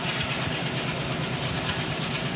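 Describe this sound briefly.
ALCO diesel locomotive engine chugging in a rapid, even beat as it hauls the train, over the running noise of the coaches on the rails. A steady high turbocharger whistle.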